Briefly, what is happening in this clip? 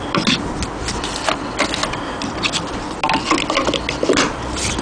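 Irregular metal clicks, rattles and knocks as the hand crank and metal fittings of an antique Singer 66K sewing machine and its wooden cabinet are handled.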